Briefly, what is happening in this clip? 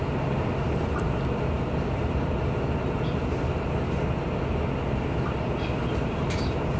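Mercedes-Benz Citaro city bus's diesel engine idling steadily while the bus stands still, heard from inside the passenger cabin as a constant low hum.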